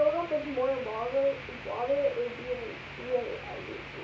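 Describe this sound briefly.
A girl humming a wavering, wordless tune.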